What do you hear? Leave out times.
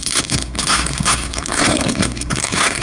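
Trading-card pack wrapper being torn open and crinkled by hand.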